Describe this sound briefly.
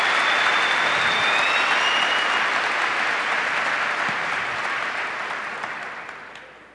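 A large audience applauding.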